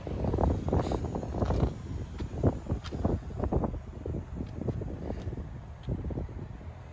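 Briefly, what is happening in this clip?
Irregular rustling and knocks as the phone is handled while a car's rear door is opened, over a low rumble of wind on the microphone.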